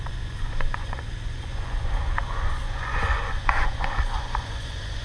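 Riding noise from a touring motorcycle at speed: a steady low rumble of wind and engine on the bike-mounted camera's microphone, broken by scattered light clicks and knocks.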